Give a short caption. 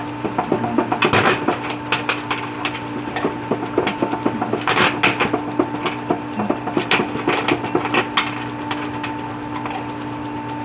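Siberian husky puppy licking and nosing at food on a plastic bucket lid: irregular clicks and taps of teeth, tongue and muzzle on the plastic, coming in scattered clusters.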